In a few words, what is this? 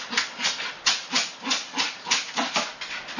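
dog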